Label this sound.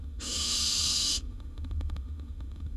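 barn owl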